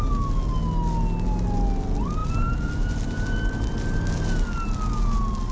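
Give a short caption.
Emergency-vehicle siren on a paramedic response car running on blue lights. It alternates between modes: a slow wail.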